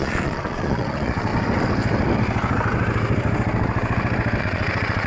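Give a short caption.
Dirt bike engine running at low revs as the bike creeps over rocky ground.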